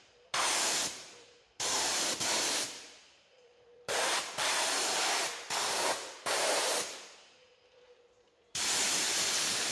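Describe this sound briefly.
Pneumatic glue spray gun spraying contact adhesive: several short squirts of hiss.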